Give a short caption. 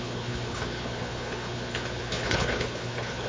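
Steady electric hum with a light hiss from running aquarium equipment, the filter motor at the tank.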